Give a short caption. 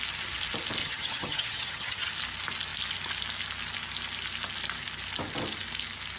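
Chicken frying in butter in cast-iron skillets: a steady sizzle, with a few sharp clicks of metal tongs against the pan as pieces are turned.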